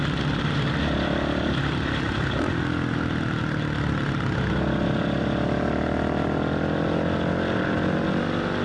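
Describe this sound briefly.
Motorcycle engine under way, accelerating and shifting gears, its pitch climbing and dropping back several times, with steady wind rush on a helmet-mounted microphone.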